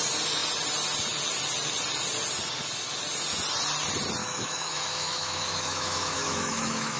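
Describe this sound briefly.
Angle grinder with a sanding disc running and sanding the steel face and edge of an axe head.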